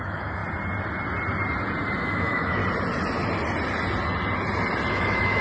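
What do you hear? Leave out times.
Landing airliner's engines on final approach: a steady rumble with a faint high whine, growing louder as the plane comes in overhead.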